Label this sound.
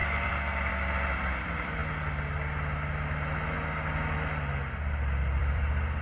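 truck engine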